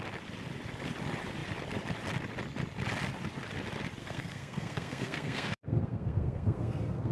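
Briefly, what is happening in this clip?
Wind rushing over the microphone on a moving motorcycle, with engine and road noise underneath.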